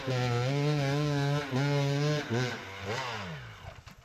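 Enduro dirt bike engine revving hard under load as it climbs a steep, loose forest slope, the throttle held high with a few brief breaks. About three seconds in the pitch drops and the sound fades as the bike pulls away up the hill.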